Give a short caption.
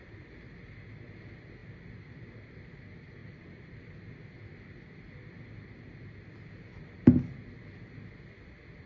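Handling noise as a sneaker is held and turned over in the hand.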